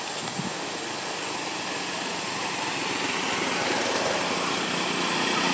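A small engine running and growing steadily louder, over a steady outdoor hiss.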